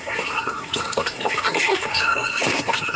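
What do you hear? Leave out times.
Newly hatched chicks peeping in short, high, repeated chirps under a broody Bangkok hen, as she is handled.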